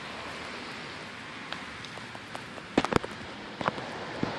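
German Shepherd lapping water from a stainless steel bowl: a run of wet clicks and splashes, loudest in a quick cluster about three seconds in, over a steady outdoor hiss.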